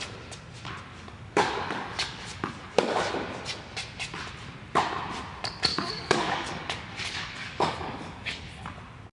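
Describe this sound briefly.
Tennis rally on an indoor hard court.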